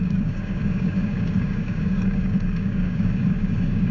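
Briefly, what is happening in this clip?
Ikarus C42B ultralight's engine and propeller running steadily at an even pitch, heard from the cockpit as the aircraft rolls along the runway.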